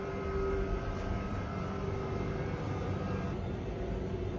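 Steady hum of grocery-store refrigeration equipment, a low drone with a few held tones above it.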